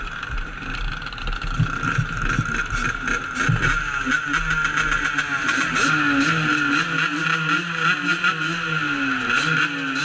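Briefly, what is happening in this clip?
A crowd of dirt bikes and quads, mostly two-stroke Yamaha YZ125s, running close by.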